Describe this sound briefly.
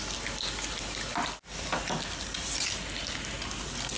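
People chewing french fries and making small mouth noises, with scattered light clicks and knocks from handling drink cups and food packaging.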